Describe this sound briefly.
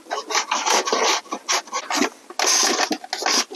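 Insulated wires being pulled and fed through behind a car's dashboard: a run of short, irregular scratchy rustles and scrapes.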